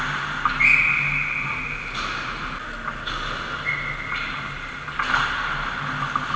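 Ice-rink sound of hockey skates carving and scraping on the ice in short hisses, over a steady low hum from the rink's machinery. A steady high tone sounds for about two seconds from half a second in, and a shorter one about three and a half seconds in.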